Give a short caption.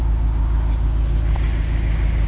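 A vehicle engine idling as a steady low hum.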